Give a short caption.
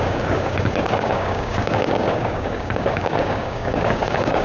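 A rapid-fire aerial fireworks display: many shells launching and bursting in quick succession, giving a dense, unbroken run of sharp bangs and crackles.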